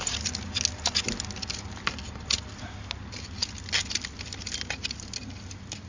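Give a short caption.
Old glass bottles and shards clinking and knocking together as they are dug out of privy dirt and handled, a rapid scatter of sharp clinks.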